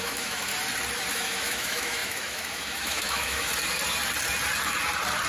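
HO-scale Tyco model train running on its track, the small electric motor whirring and the wheels rolling. It gets louder about two and a half seconds in as the locomotive and cars pass close by.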